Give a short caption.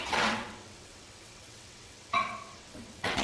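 Microwave oven being used.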